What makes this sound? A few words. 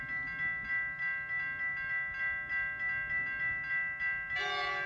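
level crossing bell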